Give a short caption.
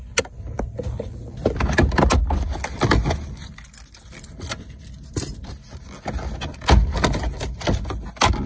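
Irregular clicks, knocks and rattles of hand tools, screws and plastic trim panels being handled while a car's dashboard and steering-column covers are taken apart, with a few louder knocks among many small ones.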